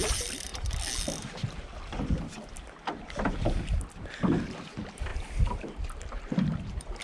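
Spinning reel whirring for about the first second as the angler reels against a hooked bass, then wind buffeting the microphone with scattered knocks from handling the rod and boat.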